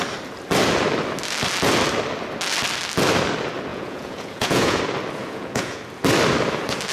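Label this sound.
fireworks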